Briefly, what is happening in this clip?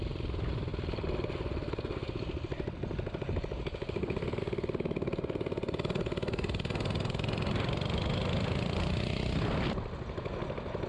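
Small single-cylinder minibike engine running steadily while the bike is ridden.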